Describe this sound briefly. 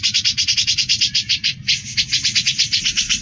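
A bird's harsh 'besetan' call.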